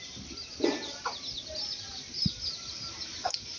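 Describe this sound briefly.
Birds in the yard: short hen-like clucks now and then among many faint high chirps.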